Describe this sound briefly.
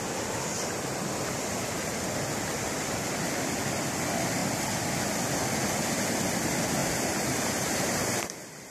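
Rushing water of a small mountain stream cascading over granite slabs into rock pools, a steady loud rush.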